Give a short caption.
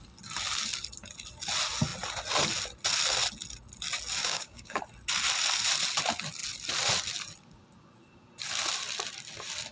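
A cardboard parcel being opened by hand: scattered knocks and taps as the box is handled.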